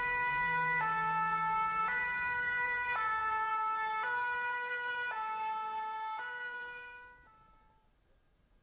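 French fire engine's two-tone siren, switching between a high and a low note about once a second. It fades away about seven seconds in.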